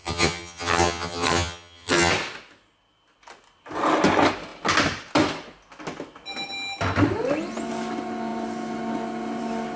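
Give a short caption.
Plastic clicks and thunks as a toner cartridge is seated in an HP Laser 137 laser printer and its cover shut.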